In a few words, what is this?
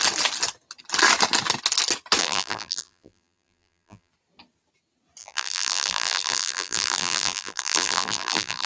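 card pack wrapper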